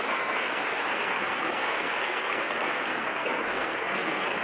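A large audience applauding: many hands clapping in a steady, dense patter.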